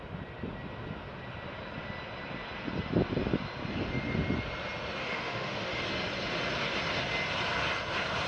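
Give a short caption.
Airbus A320 jet airliner landing.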